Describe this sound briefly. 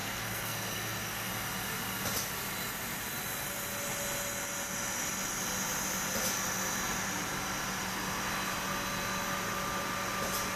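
Extrusion line machinery running.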